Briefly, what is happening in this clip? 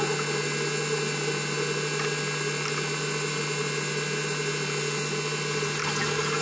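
Underwater recording of a scuba diver breathing through a regulator.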